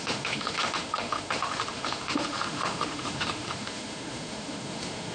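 Metal spoon clinking and scraping against a small glass bowl while stirring a dark paste into water: a quick, irregular run of clicks that stops about three and a half seconds in.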